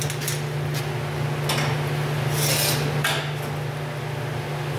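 A metal hood prop rod being set under a Dodge pickup's raised hood: several short metal scrapes and clinks, with a longer rasping scrape about halfway through, over a steady low hum.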